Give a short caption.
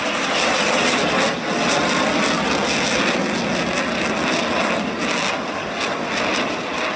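Jet noise from the F-22 Raptor's twin Pratt & Whitney F119 turbofan engines as the fighter flies a demonstration manoeuvre.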